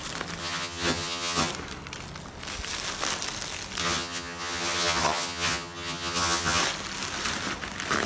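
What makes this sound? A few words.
plastic wrapping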